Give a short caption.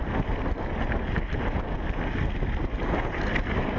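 Wind buffeting a chest-mounted GoPro camera's microphone while cycling, a loud continuous rumble.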